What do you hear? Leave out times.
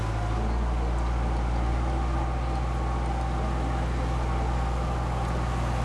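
Tour boat's engine running steadily under way, a low droning hum heard from on board.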